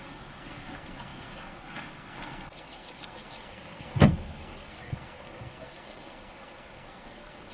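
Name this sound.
bird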